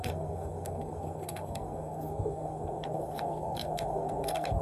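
Small plastic applicator scraping and tapping pressed eyeshadow out of a palette's pans: faint, irregular clicks and scratches over a steady low hiss.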